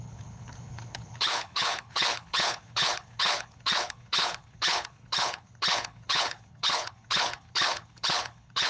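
JG M16A2 airsoft electric rifle firing a long run of single shots at an even pace of about three a second, starting a little over a second in.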